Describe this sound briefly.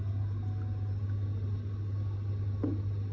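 A steady low electrical hum over a faint even hiss.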